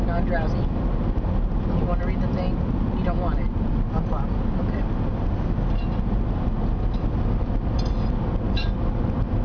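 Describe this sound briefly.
Steady road and engine noise of a car driving at highway speed, heard from inside the cabin as a continuous low drone.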